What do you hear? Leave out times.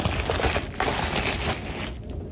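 Clear plastic shrink wrap being torn and peeled off a steelbook disc case. A few scattered clicks come first.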